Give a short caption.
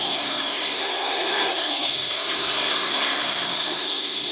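Bosch PWS 750-125 angle grinder (750 W, 125 mm cutting disc) cutting through steel rebar: the motor's pitch dips and recovers as the disc is pressed into the bar, under a steady harsh hiss of the disc grinding the steel.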